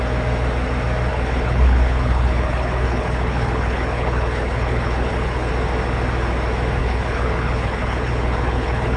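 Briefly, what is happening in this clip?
JR Hokkaido H100 'DECMO' diesel-electric railcar standing at the platform with its diesel engine running at idle.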